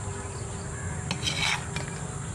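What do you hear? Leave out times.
Metal spoon clinking and scraping against a stainless steel pot a few times while scooping out squid roast, faint, over a steady high insect drone.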